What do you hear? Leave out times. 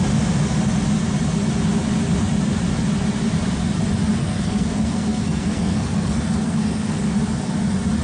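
LMS Black Five steam locomotive 44871 standing, with steam escaping from around the cylinders in a loud, steady hiss.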